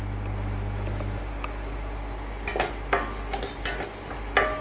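A spoon stirring dry horse gram seeds in a stainless steel pot, with repeated scraping and clinking strokes from about halfway in. A steady low hum stops about one and a half seconds in.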